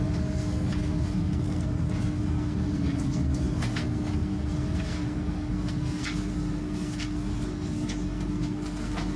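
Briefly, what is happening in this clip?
Inside a Koleje Śląskie PESA Elf electric multiple unit under way: a steady rumble of wheels on rails with a steady hum from the traction equipment, and many sharp clicks as the wheels run over the track through the station's points and joints.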